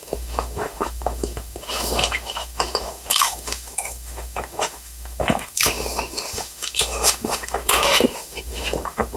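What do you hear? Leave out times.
Close-miked biting and chewing of bacon potato pizza, with irregular crunches from the crust as it is bitten and chewed.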